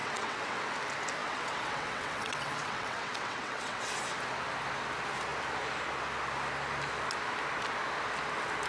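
Steady background road traffic noise, with a low engine hum coming in for a few seconds in the middle and a few faint clicks.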